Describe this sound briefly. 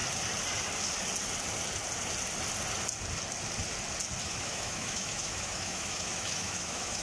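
Rain falling steadily on a paved courtyard and stone porch, an even hiss of rain with no change.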